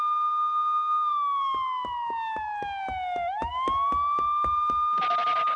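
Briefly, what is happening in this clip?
Police siren wailing.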